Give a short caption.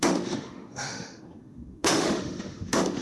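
A 30 mm, 25-shot Argento Feuerwerk Feronia firework cake firing its shells one after another.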